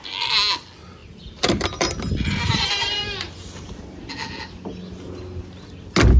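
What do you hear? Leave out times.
The wooden coop door's metal latch clicks a few times.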